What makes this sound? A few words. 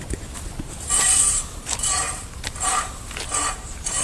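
hand tools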